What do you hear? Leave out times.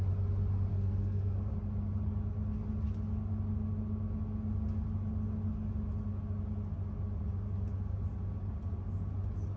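A Scania N230UD OmniCity bus's five-cylinder diesel engine running steadily under way, heard from inside the bus as a loud low drone. Its pitch rises slightly and falls back, with a faint thin whine above it.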